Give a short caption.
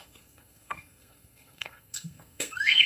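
Mouth sounds of eating a sauce-glazed chicken drumstick.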